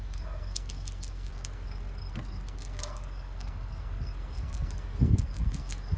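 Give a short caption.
Steady pulsing insect chirp over a low hum.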